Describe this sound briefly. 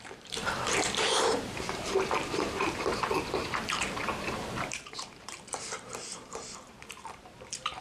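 Close-miked wet chewing of soft, chewy bakso aci (tapioca meatballs) in spicy broth, with sticky mouth clicks.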